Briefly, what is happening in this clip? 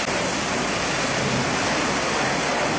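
High-pressure water spraying onto trucks being washed, a loud steady hiss of water.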